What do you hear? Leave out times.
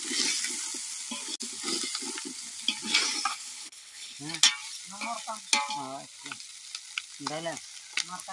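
Chicken pieces sizzling as they fry in an aluminium pot, with a steel spoon stirring and scraping against the metal in frequent clicks and scrapes.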